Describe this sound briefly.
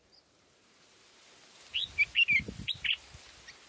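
Red-whiskered bulbuls chirping at the nest.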